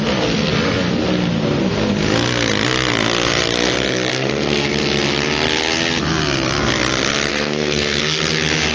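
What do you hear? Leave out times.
Several small off-road racing engines running hard around a dirt track, their pitch rising and falling as the riders throttle up and back off.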